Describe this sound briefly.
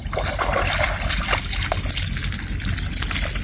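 Water splashing and sloshing as a spaniel paddles and wades through shallow lake water and climbs out onto the bank.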